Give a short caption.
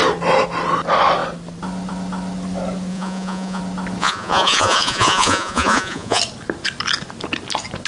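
Exaggerated mouth-made eating sounds: wet chewing and smacking.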